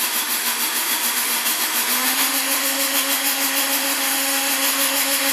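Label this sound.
blender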